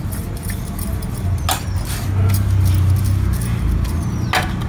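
Steel utensils being scrubbed and handled by hand: light scraping with a few sharp metallic clinks, one about a second in and two close together near the end.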